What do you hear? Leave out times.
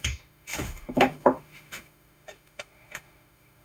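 Light clicks and small knocks of pliers working at the cut corner of an aluminum screen-window frame, breaking out a hacksawed piece of the frame.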